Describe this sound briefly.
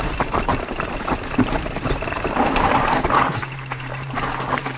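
Electric mountain bike ridden with its motor switched off over a wet trail, its tyres and frame giving many small clicks and knocks.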